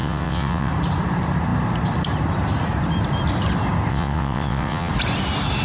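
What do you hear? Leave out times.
Steady low outdoor rumble at the water's edge.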